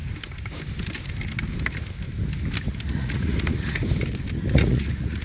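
Dog sled running over packed snow behind a team of sled dogs: a steady low rumble of the runners and the moving sled, with many quick clicks and taps from the dogs' running feet and the harness lines.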